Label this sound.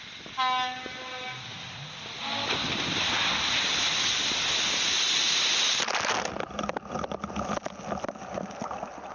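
ship horn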